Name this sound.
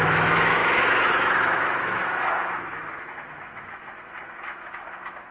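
car engine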